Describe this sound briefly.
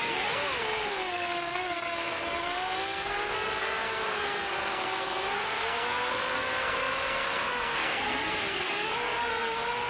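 FPV racing quadcopter's brushless motors and propellers whining, recorded onboard, with air rushing past. The pitch rises and falls continually with the throttle as it flies low.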